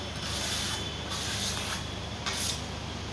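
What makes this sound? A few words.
trowel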